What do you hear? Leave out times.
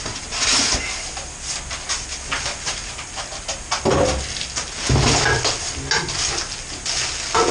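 Packaging being handled: cardboard and plastic-bag rustling and crinkling as a bagged forge blower is lifted out of its box.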